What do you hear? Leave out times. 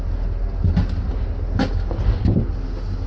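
Steady low hum inside a passenger train's vestibule.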